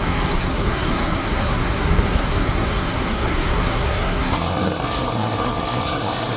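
Floodwater rushing: a swollen, muddy river in spate pouring through the piers of a barrage, a steady, even rush of water. About four and a half seconds in it changes abruptly to a duller rush of another flooded mountain river.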